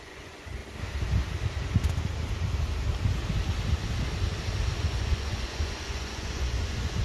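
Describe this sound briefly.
Cooling fans of a running GPU mining rig whirring.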